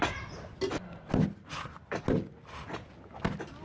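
Metal ladle knocking against a steel plate and kadhai while curry is served: three sharp clinks about a second apart, with softer scraping and sliding between them.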